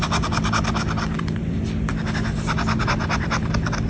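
Scratch-off lottery ticket (Gold Rush Limited) having its coating scraped off with a scratching tool in quick, even strokes, several a second.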